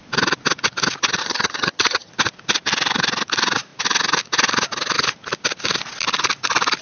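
Felting needle stabbing repeatedly into wool: faint, quick, scratchy pokes coming a few a second with short irregular gaps.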